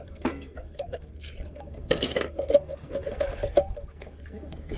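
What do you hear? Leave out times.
Water being poured and sloshed, trickling and gurgling.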